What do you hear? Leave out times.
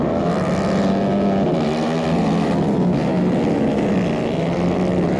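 Several 150 cc racing kart engines running hard together, their pitches rising and falling as the karts accelerate and lift through the corners.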